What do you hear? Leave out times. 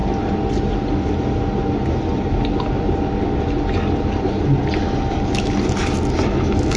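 Soft squishing of battered fish and chips being pulled apart and eaten, over a steady hum.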